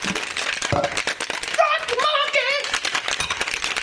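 Ice cubes rattling inside a plastic cocktail shaker shaken hard and fast, a dense, continuous rattle as the drink is chilled.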